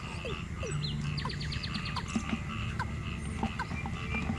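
Small birds chirping and calling: many quick falling chirps, with short rapid trills of high repeated notes.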